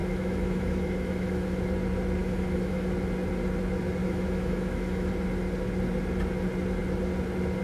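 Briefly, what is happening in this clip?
Steady low hum of room tone.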